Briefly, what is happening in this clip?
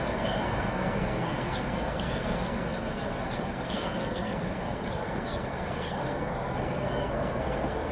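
Union Pacific freight train rolling by: a steady low rumble that eases off slowly.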